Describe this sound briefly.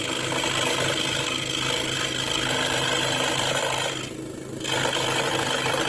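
Ryobi 405 mm scroll saw running at full speed, its reciprocating blade cutting a circle in wood.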